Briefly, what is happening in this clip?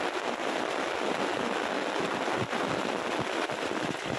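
Heavy rain falling steadily: a dense hiss of drops with many small ticks of individual drops striking nearby surfaces.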